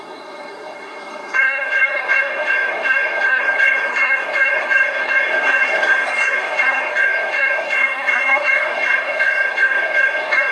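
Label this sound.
train horn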